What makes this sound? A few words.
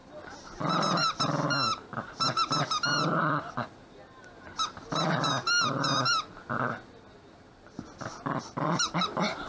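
dog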